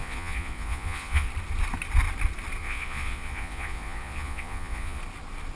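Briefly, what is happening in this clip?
Wind buffeting a GoPro Hero 2's microphone and the rumble and rattle of a mountain bike riding fast down a dirt singletrack: tyres rolling over packed dirt, with a few sharper knocks over bumps.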